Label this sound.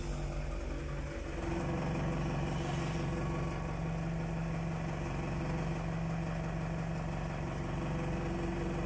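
car engine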